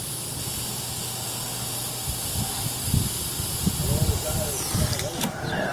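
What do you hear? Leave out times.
Steady hiss with a low hum under it while a soldering iron melts solder onto a cracked joint of a PGM-FI main relay's circuit board, with a few light knocks from handling.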